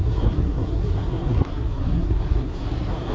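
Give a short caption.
Wind buffeting the camera microphone while riding a road bike at speed: a steady low rumble of noise, with a few faint clicks.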